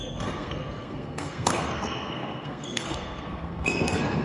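Badminton rally: rackets striking the shuttlecock about once a second, the sharpest hit about one and a half seconds in, with short squeaks from shoes on the court floor in between.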